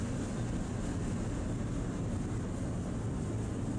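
A large passenger ferry under way, its engines giving a steady low drone with a faint hum.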